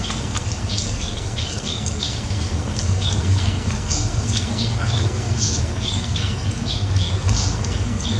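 A baby monkey biting and chewing boiled corn on the cob: many quick, irregular small clicks and crunches, over a low steady hum.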